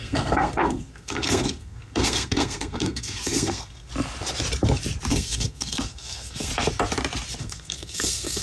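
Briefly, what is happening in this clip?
Paper pages being handled and shuffled for a handmade journal: irregular rustling and crinkling with small taps and clicks.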